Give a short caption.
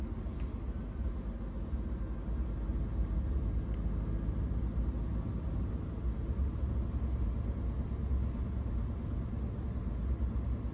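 Scania P410 truck's six-cylinder diesel engine and its tyres on snow, heard from inside the cab while driving at a steady pace: a continuous low rumble.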